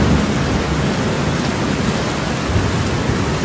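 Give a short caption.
Steady heavy rain with rolling thunder.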